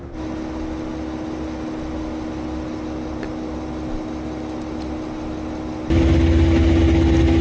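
Steady mechanical hum with a low drone over a hiss. Near the end it suddenly turns much louder and deeper for about a second and a half, then cuts off abruptly.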